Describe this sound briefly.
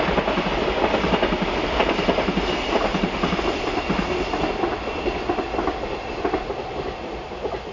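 Container freight train behind an electric locomotive rolling past: a steady rumble with the clickety-clack of wagon wheels over the rails.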